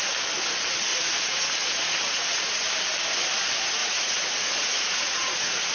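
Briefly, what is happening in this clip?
Maltese ground fireworks: many firework fountains (gerbs) on large wheel set-pieces burning together in a dense, steady hiss.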